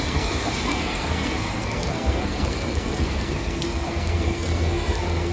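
Rain on a wet city street, with the hiss of a car's tyres on the wet road and a steady low rumble of traffic.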